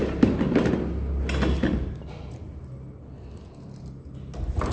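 Handling noises: several sharp clicks and light knocks, over a low steady hum that fades after about two seconds, with a short rumble near the end.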